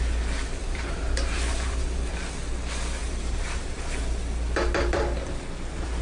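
A spatula stirring and scraping caramel-like bananas Foster sauce in a nonstick skillet, the hot sauce sizzling. About five seconds in, three quick sharp knocks of the spatula against the pan.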